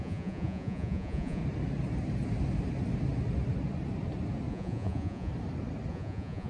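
Wind buffeting the microphone: a steady low rumble, a little louder in the middle.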